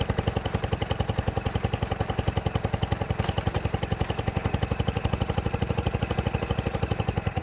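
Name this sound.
tractor engine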